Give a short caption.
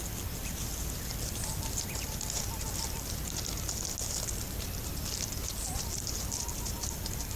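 Spot-winged wood-quails foraging on the forest floor.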